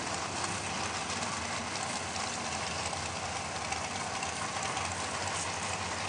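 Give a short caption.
Drag-racing cars running at the starting line.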